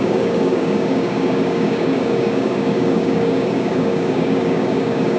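Steady mechanical hum and hiss with a faint, steady tone held through it.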